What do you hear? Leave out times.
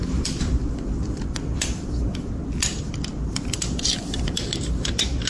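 Light, irregular clicks and taps of machined aluminium motorcycle rearset parts, a brake lever and its pivot, being handled and fitted together by hand.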